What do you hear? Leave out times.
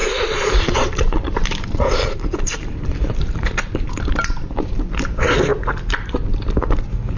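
Close-up biting and chewing of braised pig's trotters: gelatinous skin and meat being bitten, pulled and chewed, with many quick mouth clicks throughout.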